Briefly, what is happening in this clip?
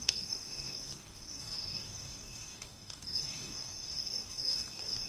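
Nocturnal insect chorus: a steady high-pitched trilling with a fainter steady tone below it, and a few faint scattered ticks.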